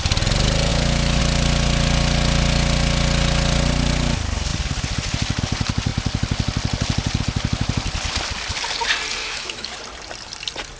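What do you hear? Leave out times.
Koshin SE-80EX engine-driven water pump running. Its small petrol engine pulses at a low speed.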